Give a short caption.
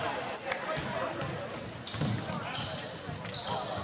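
Echoing gym sounds of a basketball game: indistinct voices calling out on and around the court, with a basketball bouncing on the hardwood floor.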